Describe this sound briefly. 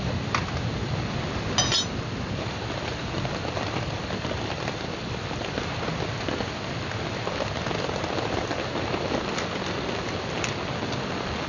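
Steady rain falling on the tarp overhead, with a handful of sharp metal clinks from a titanium camping pot, its lid and utensils being handled.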